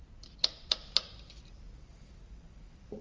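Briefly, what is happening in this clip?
Scattered small clicks and taps of a muzzle-loading pistol and its loading tools being handled.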